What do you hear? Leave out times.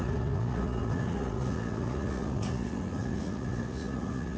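A steady low machine hum.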